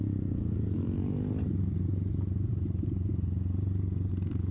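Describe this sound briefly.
Dirt bike engine running under way on a rocky trail, its pitch rising and falling with the throttle, with occasional clatter from stones under the bike.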